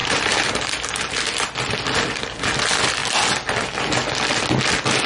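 Clear plastic packaging from pillow inserts crinkling and crackling as hands pull it open and handle it, in quick irregular rustles.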